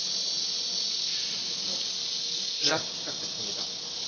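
A steady, high-pitched chorus of insects outdoors, with a person's voice heard briefly about three seconds in.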